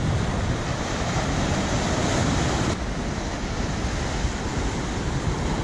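Ocean surf breaking and washing over coastal rocks, a steady rushing noise mixed with wind buffeting the microphone. It swells around two and a half seconds in, then drops abruptly.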